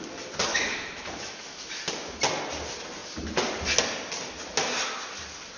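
Boxing gloves landing and feet moving on the ring floor during light sparring: about half a dozen sharp thuds and slaps spread through it, with shuffling in between.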